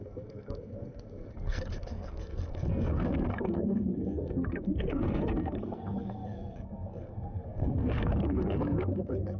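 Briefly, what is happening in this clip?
Scuba regulator bubbles heard underwater.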